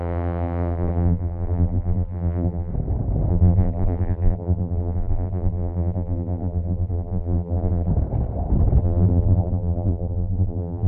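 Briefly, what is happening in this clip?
Wind buffeting the microphone of a head-mounted camera.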